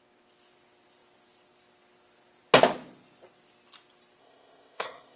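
A 300Tdi diesel piston set down hard on the metal bench with a sharp ringing clank about two and a half seconds in, followed by two lighter knocks as pistons are handled and placed on the glass-topped scale, over a faint steady hum.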